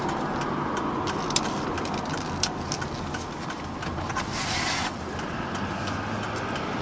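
Steady engine and road noise inside a moving pickup truck's cab, with a few scattered light clicks and a brief rushing noise about four and a half seconds in.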